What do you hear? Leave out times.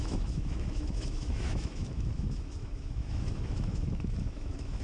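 Wind buffeting the action camera's microphone over the rumble of a Kona Process 153 DL mountain bike's tyres on a dirt trail at speed, with scattered rattles and clicks from the bike.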